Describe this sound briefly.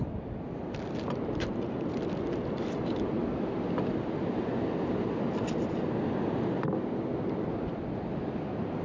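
Steady surf washing on the beach, mixed with wind on the microphone.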